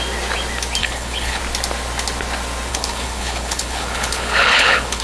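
Computer mouse clicking through an installer: one sharp click just after the start and fainter ticks after it, over a faint low hum. A brief soft hiss about three-quarters through.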